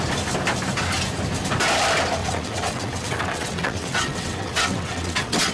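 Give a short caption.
Cab noise of a small Orenstein & Koppel 0-4-0 steam locomotive under way, with the scrape of a coal shovel and irregular sharp knocks as coal is shovelled into the firebox.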